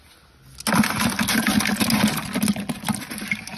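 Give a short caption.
Asian swamp eels thrashing in shallow water inside a plastic bucket.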